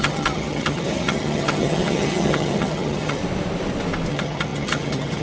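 Fire truck driving steadily, heard from inside the cab: a constant engine hum and tyre noise on brick paving. Sharp clicks and rattles come through it, several every second.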